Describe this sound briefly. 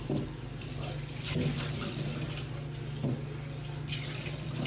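Cold tap water running into the kitchen sink as whole okra pods are rinsed in a metal bowl. Four sharp knocks break through the running water.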